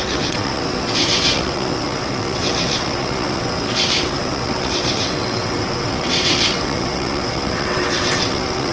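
Night insects calling: short raspy high-pitched chirps about once a second, over a steady high tone.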